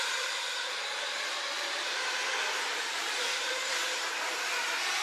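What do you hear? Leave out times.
Several radio-controlled off-road race cars running together, their motors whining at high pitch and rising and falling as they accelerate and brake around the track.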